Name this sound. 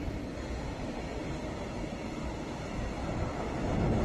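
freight train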